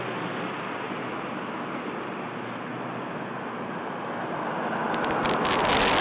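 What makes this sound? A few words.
scooter engine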